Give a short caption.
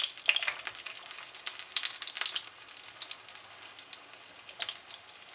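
Syrniki (cottage cheese pancakes) frying in hot vegetable oil in a skillet, sizzling steadily with frequent sharp crackles and pops.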